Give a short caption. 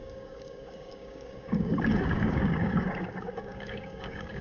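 Scuba diver breathing underwater through a regulator: a hiss on each inhale.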